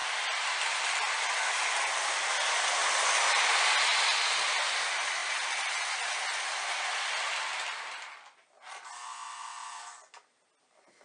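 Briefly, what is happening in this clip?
Lionel die-cast Hudson model steam locomotive running on three-rail O-gauge track, its motor and gearing whirring and its wheels rattling on the rails in a steady mechanical clatter that swells and fades a little as it circles.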